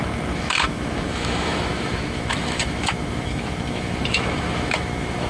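Handheld camcorder handling noise: a handful of short sharp clicks and taps, the loudest about half a second in, over a steady faint hiss.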